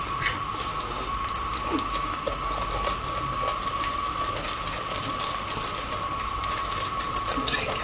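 Small wire whisk beating pumpkin cake batter in a bowl: a faint, soft wet patter with light ticks of the wires against the bowl. A steady faint high hum runs under it.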